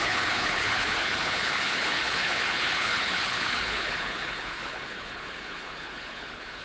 fahrzeuge und schritte in der tiefgarage, mittags
soundmap nrw:
social ambiences, topographic fieldrecordings